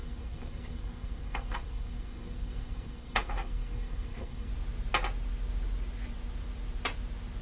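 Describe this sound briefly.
Wooden beads knocking lightly as they are slid off the dowels of a wooden counting stacker and set down on a wooden tabletop.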